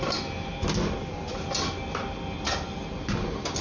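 Dishes and cutlery being handled at a stainless-steel kitchen sink: about eight sharp clinks and knocks at irregular intervals, some ringing briefly.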